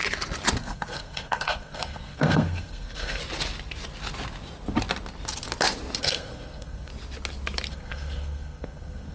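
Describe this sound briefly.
Plastic paint bottles and cups being handled: scattered clicks, crinkles and rustles.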